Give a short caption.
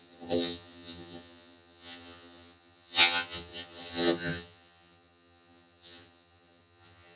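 Small electrical parts and wires handled on a workbench.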